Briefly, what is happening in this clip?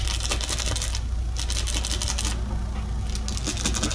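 Plush toy shaken by hand, giving three short bursts of fast rattling ticks, over a steady low hum.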